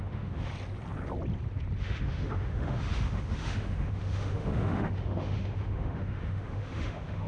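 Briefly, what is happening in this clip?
Wind buffeting the microphone over choppy sea, with waves slapping and sloshing against a moving kayak's hull.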